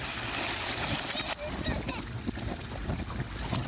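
Pool water splashing and sloshing, strongest in the first second and a half, with wind on the microphone.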